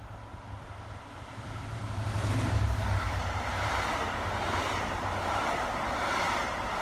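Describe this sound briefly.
Freightliner Class 66 diesel locomotive passing with its two-stroke V12 engine running.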